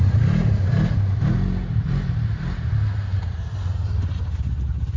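Snowmobile engines running: in the first two seconds one revs up and down as the sled rides off, over a steady low drone from an idling snowmobile that carries on after the revving eases.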